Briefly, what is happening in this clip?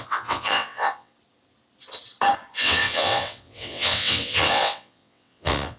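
Dishes, pots and utensils clattering and clinking as they are handled, in several bursts with short pauses between them.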